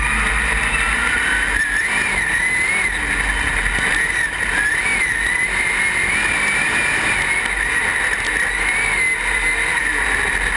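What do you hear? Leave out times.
Dirt-track race car engine at high revs, heard from inside the cockpit.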